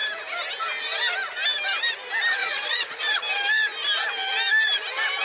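A seabird colony of black-legged kittiwakes calling, many nasal calls overlapping at once. A few louder calls stand out in the second half.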